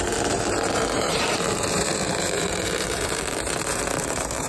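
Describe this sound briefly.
Thin foam pool-floor underlay sheets being handled and dragged on concrete.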